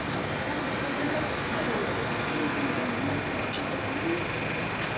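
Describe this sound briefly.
Bicycles rolling over cobblestones, with scattered light clicks and clinks over steady outdoor background noise and faint voices.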